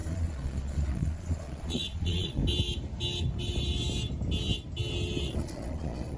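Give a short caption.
A vehicle driving across a grass field with a low, steady rumble.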